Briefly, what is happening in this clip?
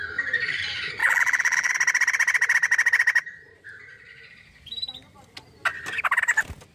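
White-crested laughingthrush calling.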